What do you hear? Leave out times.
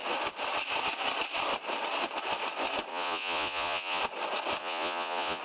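Nashik dhol troupe drumming: many large steel-shelled dhols beaten together in a fast, dense, unbroken rhythm, loud throughout.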